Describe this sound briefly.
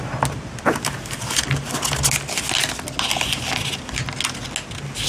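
A sheet of origami paper being folded and creased by hand: irregular crinkles and crackles as flaps are lifted, folded over and pressed flat.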